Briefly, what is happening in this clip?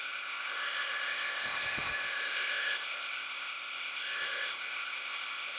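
Handheld electric rotary engraving pen spinning up and running with a steady high whine as its fine bit grinds letters into the stainless steel blade of a Swiss Army knife.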